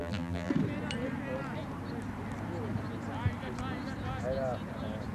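Distant voices of players and sideline spectators calling and shouting across an open lacrosse field, with one sharp knock about half a second in.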